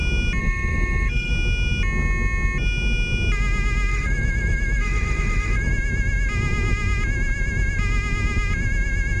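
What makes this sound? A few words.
police siren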